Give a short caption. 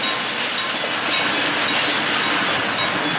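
Freight train passing close by.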